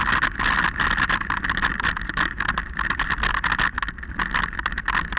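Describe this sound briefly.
Rattle and crunch of a ride over a rough stony track, the mounted camera jolting with constant clicking, with wind on the microphone.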